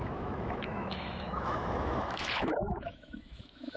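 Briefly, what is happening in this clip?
Rough sea water sloshing and gurgling against a waterproof camera held at the surface.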